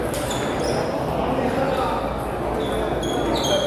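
Table tennis ball being hit back and forth in a rally: a series of short, sharp clicks of the ball on paddles and table, over the steady background noise of a hall with other games and voices.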